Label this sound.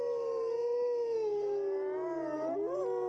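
wolf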